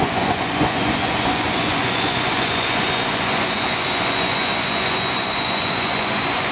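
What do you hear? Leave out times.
Home-built turbojet engine starting.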